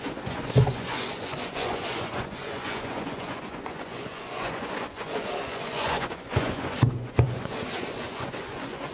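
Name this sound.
cardboard panel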